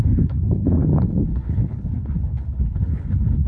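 A runner's footsteps on a dirt trail: a quick, uneven series of soft impacts over a low rumble, picked up by a phone held out at arm's length while running.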